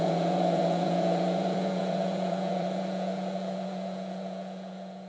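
Piano's closing chord left ringing and slowly dying away, the upper notes fading first and a low note held longest until it trails off at the end.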